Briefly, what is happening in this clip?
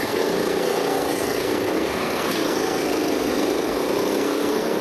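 Go-kart engine heard close up from on board, pulling hard along the straights.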